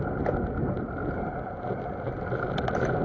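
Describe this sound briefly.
Mountain bike riding over a dry dirt and sand track, heard from the rider's action camera: steady tyre and wind noise with frequent sharp rattles and clicks from the bike over bumps.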